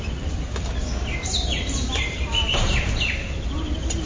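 A bird calling a quick run of high, falling notes from about one and a half seconds in, over a steady low rumble, with a couple of sharp clicks.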